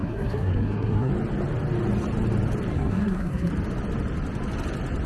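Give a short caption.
City street traffic: vehicles running along the road as a steady low rumble.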